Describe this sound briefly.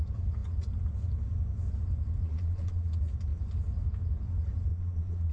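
A loud, steady low rumble that does not change.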